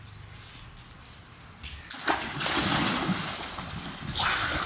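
Water splashing and sloshing as children climb and tumble into an inflatable paddling pool, starting about one and a half seconds in, with a second burst of splashing near the end.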